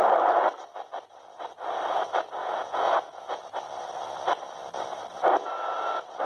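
Philips DL167 portable radio tuned to the short-wave band: a station's sound drops away about half a second in, leaving choppy hiss and static that keeps cutting in and out, with a short whistle about five and a half seconds in.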